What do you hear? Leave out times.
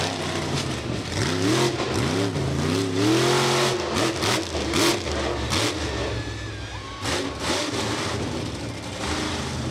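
Monster truck engine revving up and down repeatedly as the truck drives and turns.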